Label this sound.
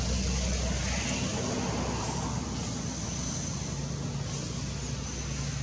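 vehicle engine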